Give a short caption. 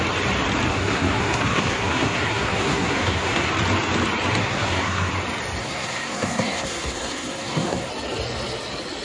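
H0 scale model freight train of covered hopper wagons rolling along the layout track.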